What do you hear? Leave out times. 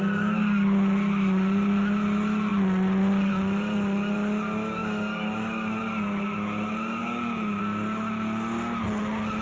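Nissan 350Z drift car's V6 held high in the revs through continuous donuts, its pitch wavering up and down with the throttle, over tires squealing and scrubbing on wet concrete.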